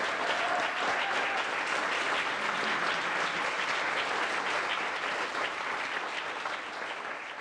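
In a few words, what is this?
applause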